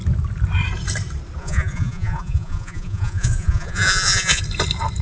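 Water lapping and trickling around a small fishing boat over a low steady rumble, with a few faint splashes and knocks; the strongest comes a little past three and a half seconds in.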